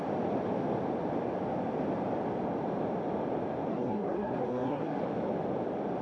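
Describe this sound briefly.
Steady rushing of sea water washing among shoreline rocks.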